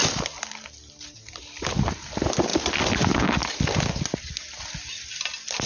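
Rustling and crackling of ferns, twigs and dry leaf litter as someone pushes on foot through dense forest undergrowth, loudest around the middle.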